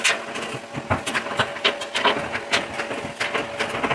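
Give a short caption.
Hand snips cutting into the thin copper wall of an old hot-water tank.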